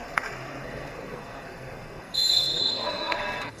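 Wrestling arena background with a knock or two from the bout, then a long shrill whistle blast of over a second, likely the referee's whistle stopping the action.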